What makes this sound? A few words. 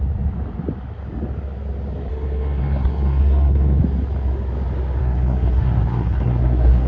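truck engine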